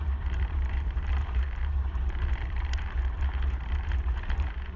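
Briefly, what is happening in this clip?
Bicycle riding over a gravel track: knobby tyres crunching on loose gravel, with many small clicks and rattles from the bike, all under a steady heavy low rumble of wind on the mounted camera's microphone.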